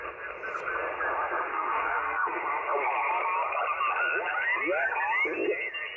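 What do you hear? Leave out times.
Icom IC-706MKII HF transceiver's speaker giving out single-sideband voices on the 40-metre band while the tuning dial is turned. The narrow, telephone-like voices slide up and down in pitch as stations pass in and out of tune.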